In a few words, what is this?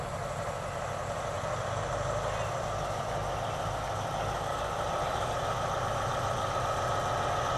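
diesel locomotive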